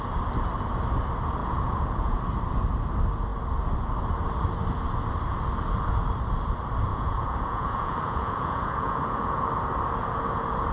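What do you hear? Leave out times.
Car driving slowly, heard from the vehicle: a steady low rumble of engine and tyres on asphalt, with a faint steady hum above it.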